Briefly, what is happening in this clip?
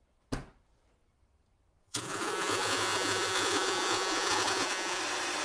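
Electric kitchen mixer grinder grinding spices.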